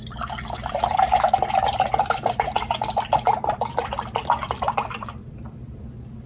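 Milk being poured from a tumbler into a drinking glass, a continuous splashing trickle that stops about five seconds in.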